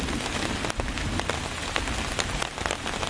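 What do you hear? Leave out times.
Steady heavy rain pattering on a tarp shelter.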